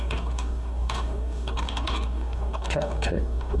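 Computer keyboard typing: irregular, quick keystrokes as a terminal command is entered, over a steady low electrical hum.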